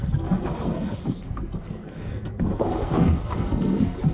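Open-sea ambience aboard a small boat: wind on the microphone over a low, steady rumble.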